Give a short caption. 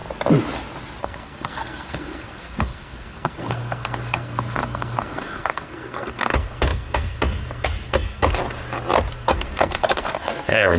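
Plastic A-pillar trim panel of a Honda Civic being pressed and worked back into place by hand.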